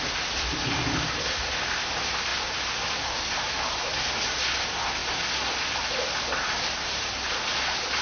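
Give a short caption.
Waterfall: a steady, even rush of falling water with no break or rhythm.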